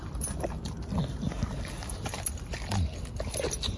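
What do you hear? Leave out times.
A dog chewing on a raw black chicken carcass: irregular wet crunches and sharp cracks as its teeth work through the bones.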